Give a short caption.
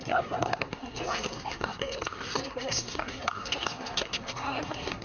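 Pickleball paddles striking the perforated plastic ball: sharp pocks at irregular intervals, under the chatter of players' voices.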